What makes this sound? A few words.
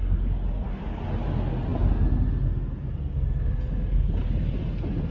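road traffic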